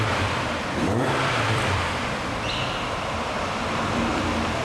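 Porsche 968 ClubSport's 3.0-litre four-cylinder engine idling, blipped once about a second in with a quick rise and fall in revs, then settling back to a steady idle.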